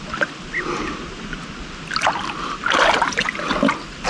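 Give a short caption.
Shallow river water sloshing and splashing irregularly around a large wels catfish held at the surface by hand, with several louder splashes.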